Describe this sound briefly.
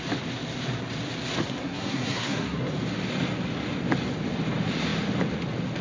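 Rain pattering on a car's windshield and body, heard from inside the cabin as scattered sharp ticks over the steady hum of the car driving on a wet road.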